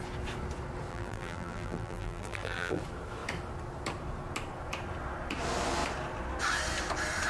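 Footsteps and handling noise inside a trailer's living quarters: irregular light clicks and knocks over a low steady rumble, with a brief rustle about two and a half seconds in and a longer one near the end.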